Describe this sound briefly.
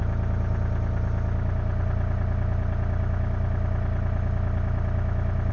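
Excavator engine running steadily with a deep, even hum while the hydraulic thumb is slowly closed against the bucket.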